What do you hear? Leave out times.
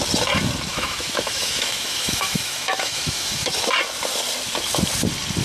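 A perforated metal skimmer scraping and knocking irregularly against a large metal pan as crab pieces are stirred and fried, over a steady sizzle.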